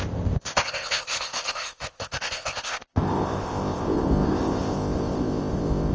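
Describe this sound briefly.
Ocean waves surging and breaking against a sea-rock ledge in a strong swell, with wind on the microphone.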